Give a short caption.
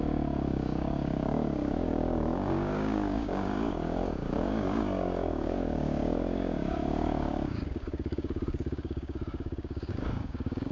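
Four-stroke single-cylinder Yamaha WR enduro motorcycle engine revving up and down over and over as it is ridden along a rough dirt trail.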